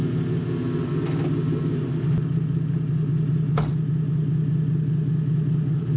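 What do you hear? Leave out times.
Car engine just started and idling steadily.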